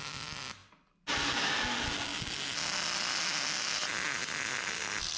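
MIG welder arc crackling steadily as a bead is run on steel. It starts about a second in, after a brief hush.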